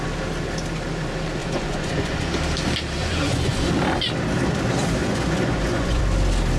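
Interior of a tour bus on a wet road: the engine is running at low speed under a steady rumble of road noise, with a brief high squeak about three and a half seconds in.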